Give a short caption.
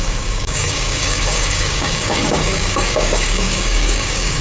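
Chopped onion, green chillies and ginger-garlic paste sizzling in hot oil in a pan.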